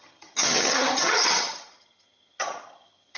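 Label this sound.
impact wrench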